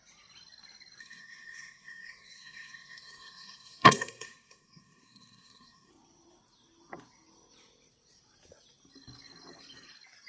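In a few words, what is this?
air rifle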